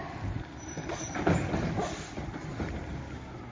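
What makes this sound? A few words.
garbage truck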